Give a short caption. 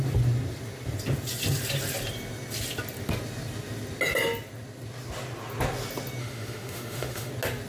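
Cups and dishes clinking and knocking now and then at a café counter, with water running from a tap at times over a steady low hum.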